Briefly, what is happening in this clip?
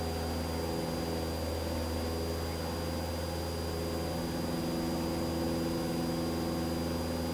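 Cessna Skyhawk's piston engine and propeller running steadily at full power, heard from inside the cabin, with a faint steady high whine alongside.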